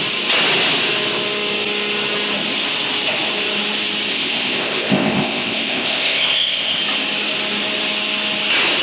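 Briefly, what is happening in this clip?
A 6-ton closed-die hydraulic forging hammer at work.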